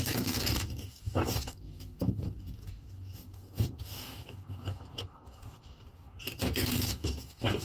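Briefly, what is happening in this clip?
Tarot cards being shuffled by hand.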